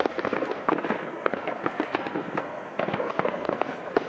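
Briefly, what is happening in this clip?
Many fireworks going off at once: a dense, unbroken run of bangs and pops, with aerial shells bursting in the sky.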